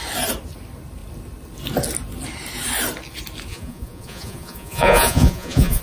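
Chef's knife slicing through raw salmon fillet on a wooden cutting board: several soft drawn cutting strokes, then a few louder sharp knocks on the board near the end as pieces are cut through and moved.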